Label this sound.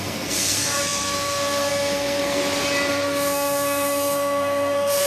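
CNC router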